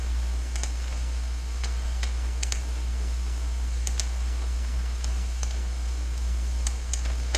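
Computer mouse clicking at irregular intervals, about fifteen short sharp clicks, over a steady low hum.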